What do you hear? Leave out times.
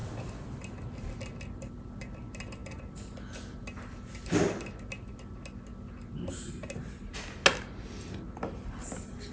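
Lock picking on a Russwin Emhart cylinder: faint metallic ticks and scrapes of a hook pick and tension wrench working in the keyway.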